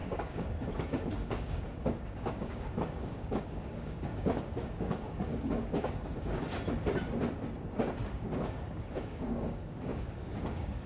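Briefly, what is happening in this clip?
Pakistan Railways Awam Express passenger coach running along the track: a steady rolling rumble with frequent, irregular wheel clacks over rail joints.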